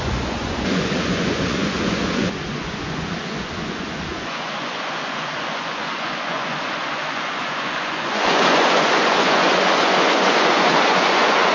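Steady rushing of a shallow, rocky forest brook, louder from about eight and a half seconds in. Before that there is a quieter, steady outdoor rushing noise whose level steps up and down abruptly a few times.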